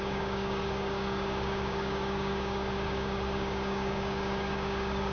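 Daihatsu Copen's twin-cam 16-valve engine idling steadily with the air-conditioning compressor switched on, a constant hum with a few steady tones over it.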